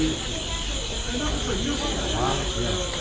Sound of crickets, Antique Market, Pet and bird market, Binaural recording, Zoom H6+ Soundman OKM II
Huangpu, Shanghai, China, 3 December